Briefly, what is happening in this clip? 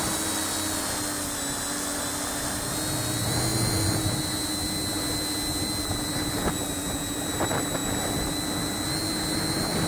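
RCExplorer Tricopter V2.5's brushless motors spinning Graupner 9x5 three-blade propellers, buzzing steadily in flight, the pitch wavering slightly.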